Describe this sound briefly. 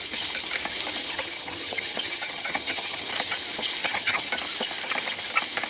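Glutinous rice and Chinese sausage stir-frying in a steel wok: steady sizzling with frequent scraping and tapping of a metal spatula against the wok as the rice is turned.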